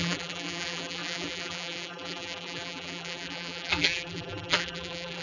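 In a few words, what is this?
sizzling sauce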